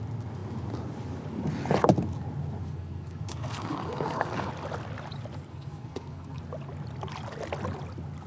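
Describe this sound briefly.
Gear handling and paddling aboard a plastic sit-on-top kayak (Wilderness Systems Tarpon 120): a string of separate splashing, rubbing noises.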